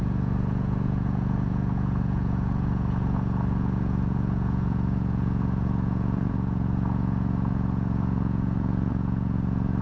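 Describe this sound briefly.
Yamaha MT-07 motorcycle's parallel-twin engine, fitted with an Akrapovic exhaust, running at a steady speed as the bike is ridden along a dirt road.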